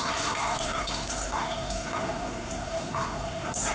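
Water splashing, then dripping and trickling back into a plastic basin as a bundle of soaked glass noodles is lifted out. There is a splash at the start, then scattered single drops.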